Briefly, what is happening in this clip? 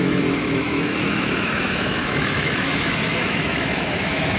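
Steady traffic noise of passing motor vehicle engines, rising and falling as vehicles go by.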